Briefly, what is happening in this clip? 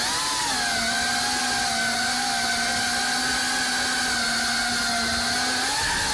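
FPV freestyle drone's motors whining in flight.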